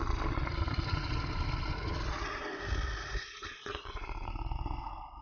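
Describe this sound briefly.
A lion roaring: a short call.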